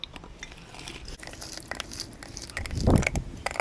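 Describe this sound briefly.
Lemon halves being twisted and pressed on a plastic hand reamer juicer: wet crunching and crackling with many small clicks.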